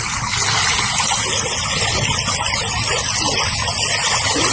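Water rushing steadily along a farm irrigation channel, a continuous even flow noise.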